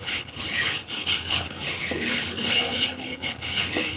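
A hand rubbing oil around the inside of an unglazed terracotta handi pot: a soft, irregular scraping of palm and fingers on the clay.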